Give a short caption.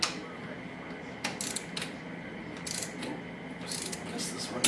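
Ratchet and torque wrench working the cylinder-head bolts of a 2001 Yamaha R6 engine: irregular sharp metallic clicks and clinks of the tools against the bolts and head, sometimes in quick runs.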